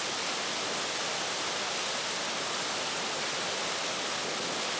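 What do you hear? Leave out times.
The Keila-Joa waterfall on the Keila River pouring into foaming water below, a loud, steady rushing that does not change.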